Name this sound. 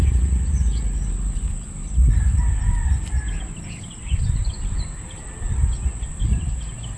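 rooster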